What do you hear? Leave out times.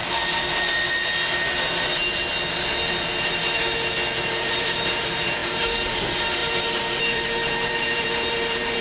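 Woodworking machines cutting and surfacing teak planks in a run of short clips.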